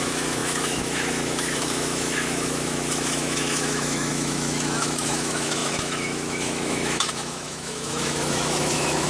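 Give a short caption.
Small gas-engine water pump running steadily, with water rushing through a highbanker sluice box.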